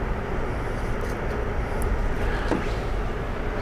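Steady low background hum with no speech, and one faint click about three-quarters of the way through.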